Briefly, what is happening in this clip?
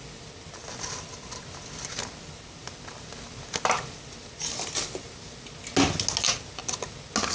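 Small plastic toy bins being handled on a tabletop: scattered clicks, taps and rustling in short bursts.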